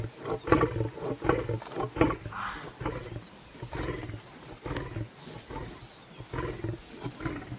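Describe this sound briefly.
Male lion growling over its kill in a long run of short, irregular growls.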